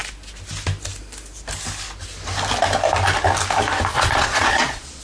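Hands handling a smartphone's cardboard box and paper inserts: a few light knocks, then from a little before halfway a louder stretch of rustling and scraping of cardboard and paper that stops shortly before the end.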